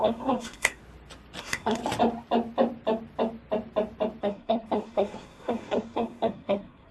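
Aseel chicken clucking in quick runs of short low clucks, about five a second. The runs break off briefly between a half and one and a half seconds in and again for over a second near the end before starting up. A few sharp clicks sound around a half to one and a half seconds in.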